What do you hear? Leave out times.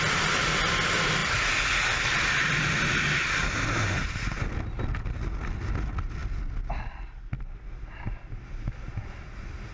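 Freefall wind rushing hard over a helmet-mounted camera's microphone, loud and steady.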